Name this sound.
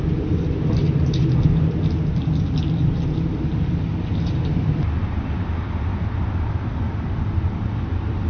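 truck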